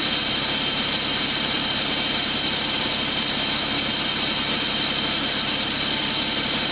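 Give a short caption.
Cummins ISX15 inline-six diesel engine idling steadily, with a steady high whine over its running.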